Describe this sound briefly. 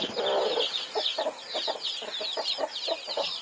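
A brood of newly hatched chicks peeping, many quick, high, falling chirps overlapping.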